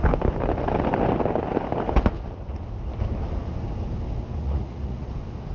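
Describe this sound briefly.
Nagaoka aerial firework shells bursting in quick succession, many sharp bangs overlapping.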